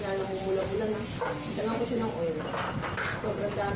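Wooden spatula stirring shrimp in a frying pan, scraping against the pan over a light sizzle. There is a sharp knock about one and a half seconds in and a louder scrape near the end.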